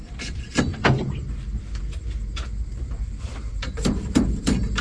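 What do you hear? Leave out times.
Machete scraping and splitting thin bamboo strips: quick, repeated rasping strokes with clicks and a few sharper knocks.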